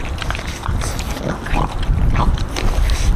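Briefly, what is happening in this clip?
French bulldog puppies chewing and tearing at a whole raw chicken: wet chewing with many short, sharp crunching clicks scattered through.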